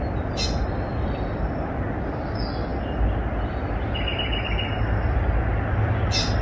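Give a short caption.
Small birds chirping and calling off and on.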